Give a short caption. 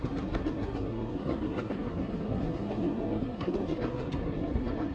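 7½-inch gauge ride-on miniature train rolling steadily along the track: a continuous rumble of the cars, with wheels clicking over the rail joints.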